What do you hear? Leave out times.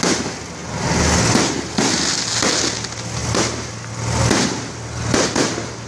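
Aerial fireworks going off in quick succession.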